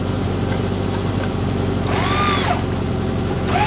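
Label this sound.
car engine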